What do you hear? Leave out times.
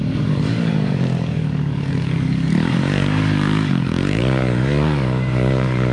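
Off-road motorcycle engine revving, its pitch rising and falling again and again as the throttle is worked.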